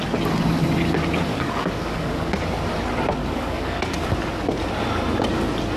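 Footsteps on stone pavement at an easy walking pace, a short sharp step about every 0.7 seconds, over a steady outdoor background hum and rush.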